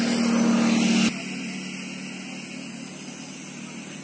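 A motor's steady hum that grows louder, then drops off abruptly just over a second in, leaving a fainter hum.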